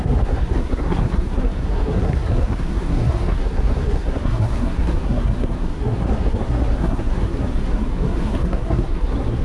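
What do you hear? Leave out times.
Wind buffeting the microphone of a GoPro mounted on the outside of a moving car, a steady low rumble mixed with road noise. A faint, steady high whine sits above it.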